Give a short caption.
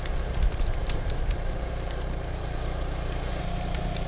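Wood campfire burning in a snow pit, its split logs giving off scattered sharp crackles and snaps over a steady low rumble.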